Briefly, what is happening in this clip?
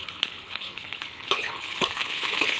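Shredded cabbage and potato pieces sizzling steadily in hot oil in a metal pan. Frequent short clicks and scrapes come from a spatula stirring them.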